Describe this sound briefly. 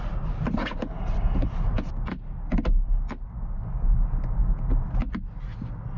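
Plastic center console trim being pried and handled with a plastic trim removal tool: a run of sharp plastic clicks, knocks and scrapes over a steady low rumble.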